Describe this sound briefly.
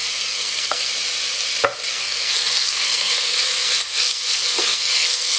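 Diced bacon frying in a stainless steel pot, sizzling steadily, with clicks and scrapes of stirring and of chopped onion being scraped in off a wooden board.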